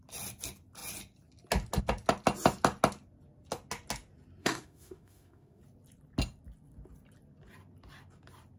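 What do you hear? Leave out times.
Small knife cutting through crisp, unripe green mango against a wooden cutting board.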